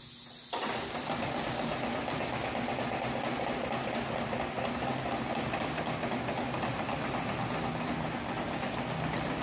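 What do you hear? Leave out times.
Tracked aerial work platform running and moving on its rubber crawler tracks: a steady machine noise with a high hiss.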